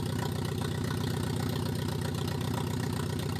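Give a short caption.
Audi A4 B6 2.0 ALT inline-four petrol engine running.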